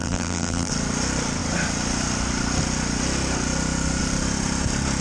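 Yamaha WR125's single-cylinder four-stroke engine running steadily as the trail bike is ridden.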